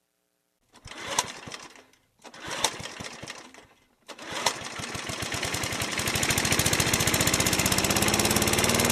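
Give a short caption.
A few short sounds.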